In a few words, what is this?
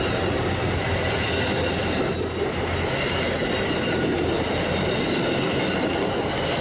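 passenger train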